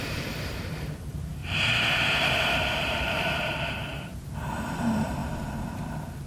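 A man's slow, deep breaths picked up close, faint and airy: a long breath of about two and a half seconds starting near two seconds in, then a quieter one.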